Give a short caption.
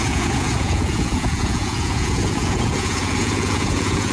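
Motorcycle engine running while riding, with road and wind noise.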